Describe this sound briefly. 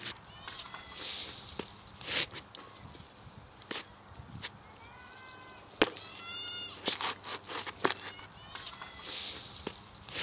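Dry fallen leaves crunching and rustling as hands scoop and crush them, with many sharp crackles. Later the sound thins to scattered clicks.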